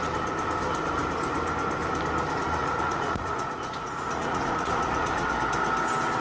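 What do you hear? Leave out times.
PAMA OMA 805 gear shaping machine running, its drive and crank-driven cutter ram giving a steady mechanical running noise with a constant high tone.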